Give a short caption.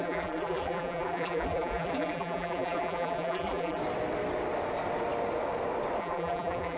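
New York City subway train running on the elevated steel structure.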